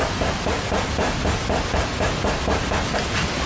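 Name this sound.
coloured pencil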